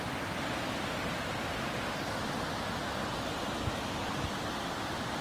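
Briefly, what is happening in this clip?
Cummins Falls, a large waterfall on the Blackburn Fork river, pouring into its plunge pool: a steady, unbroken rush of falling water.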